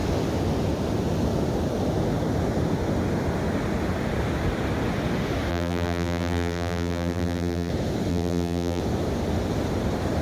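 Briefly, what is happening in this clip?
Ocean surf breaking on a sandy beach: a steady, continuous rush of waves.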